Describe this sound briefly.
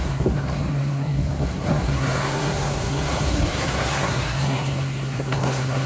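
Small waves lapping on a sandy shore.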